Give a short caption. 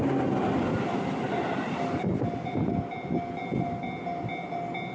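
A level crossing warning bell rings in a steady repeating ding.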